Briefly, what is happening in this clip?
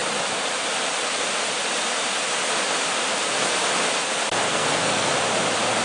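Water pouring over a stone dam's spillway into the pool below, a steady rush of falling water.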